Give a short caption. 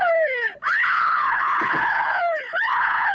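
A woman screaming in terror.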